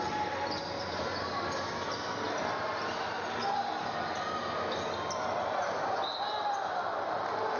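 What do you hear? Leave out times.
Basketball being dribbled and bouncing on a hardwood court, short knocks scattered throughout, over the steady talk of a crowd echoing in a large gym.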